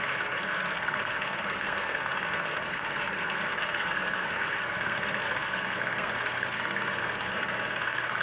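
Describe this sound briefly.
16 mm film projector running: a steady mechanical whirr with a faint, even clatter and a low hum.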